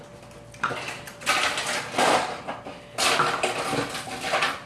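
Tableware noises at a meal, with bowls, plates and chopsticks knocking and clinking in several noisy bursts. The loudest comes a little over one and a half seconds in.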